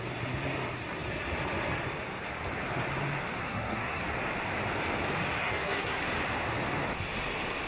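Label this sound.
wind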